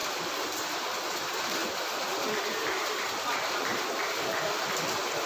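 Steady, even hiss of rain drumming on a metal roof.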